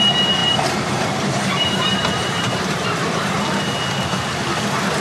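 Amusement-park ride-on train running steadily, a low rumble under a thin high whine that comes and goes three times.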